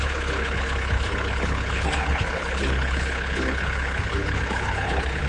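Tractor engine running steadily at a constant pitch.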